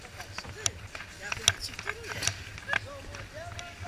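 Ice skate blades scraping and clicking on rink ice in a string of short, sharp strokes, the loudest about 1.5 s in, with voices chattering in the background.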